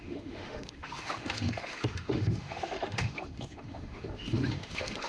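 Water splashing and lapping around a small boat, with a few sharp knocks.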